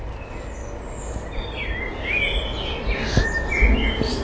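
Birds chirping and calling outdoors, a few short warbling calls that grow busier about halfway through, over a steady low background rumble.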